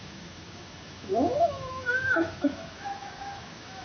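Cat meowing: a few short calls that rise and fall in pitch, starting about a second in.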